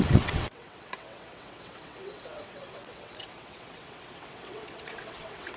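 Gusty wind buffeting the microphone, with grass rustling, cuts off suddenly about half a second in. Then quiet outdoor ambience follows, with a few light clicks and faint short high chirps near the end.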